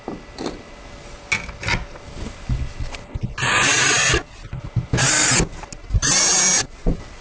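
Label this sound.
cordless drill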